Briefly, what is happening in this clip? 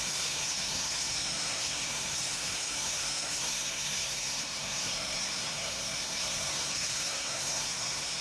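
Jet aircraft engines running, a steady high whine over a constant rush.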